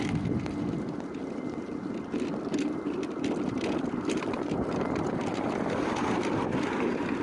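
Electric mobility scooter running along an asphalt road, with tyre noise and irregular rattles and knocks as it rides over bumps. The noise grows near the end as a car passes close alongside.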